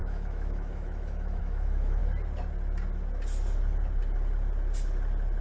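Heavy IH Paystar 5000 dump truck running steadily with a deep engine hum, with two short hisses of air about three and four and a half seconds in.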